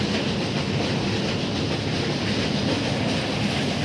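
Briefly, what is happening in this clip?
Goods train wagons rolling past close by on a steel railway bridge: the wheels running over the rails make a steady, loud din that holds through the whole passage.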